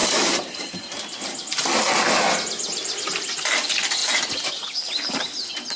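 Chicken treats rustling as they are shaken from a bag and scattered over the coop floor, in two bursts of about a second each, followed by scattered clicks and knocks and a few faint chirps from the young chickens.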